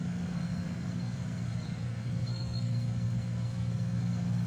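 A steady, low engine hum that holds even throughout, like a motor idling.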